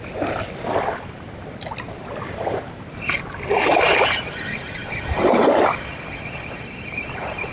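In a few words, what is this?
waves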